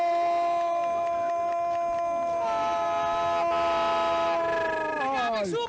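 Football radio commentator's long held goal cry, a single drawn-out "gooool" kept at one steady pitch for about five seconds, its pitch falling away near the end as a fresh cry begins.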